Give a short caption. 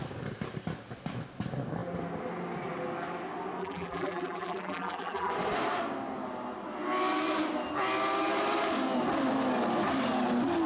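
Rally cars at full attack on a tarmac stage, one after another, including a Porsche 911 and a Peugeot 208. Their engines rev up and drop back through gear changes and hard braking, with tyres squealing through the corners.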